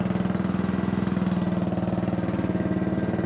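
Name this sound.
lawnmower engine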